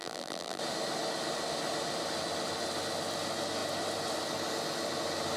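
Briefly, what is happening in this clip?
Small electric water pump of a model RC fire truck running steadily, a whine of several steady tones over the hiss of the foam jet from its roof monitor.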